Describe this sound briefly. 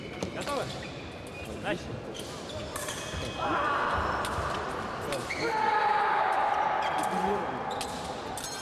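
Fencing bout in a large, echoing hall: repeated thuds and stamps of the fencers' footwork on the piste and sharp clicks and knocks.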